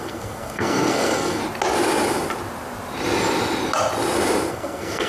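Sauced chicken wings tipped from a metal bowl onto a ceramic platter: three sharp knocks, about one, two and four seconds in, with soft sliding and rubbing noise in between.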